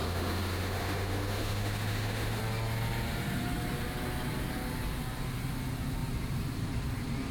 北河村活動中心, Gongguan Township - Small settlements in the mountains
Small settlements in the mountains, traffic sound, The sound of birds, The dog sound came from afar, Binaural recordings, Sony PCM D100+ Soundman OKM II